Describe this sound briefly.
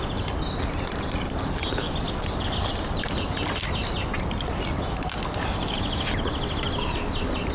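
Small birds chirping in short repeated calls throughout, over a steady low background noise, with scattered sharp clicks of forks and knives against plates.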